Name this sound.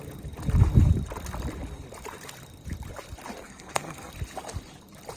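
wind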